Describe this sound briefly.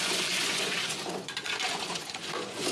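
Ice cubes and duck eggs clinking and rattling against each other and the side of a metal pot, with water sloshing, as they are stirred in an ice-water bath with a metal spoon. The clatter comes in spells with short pauses.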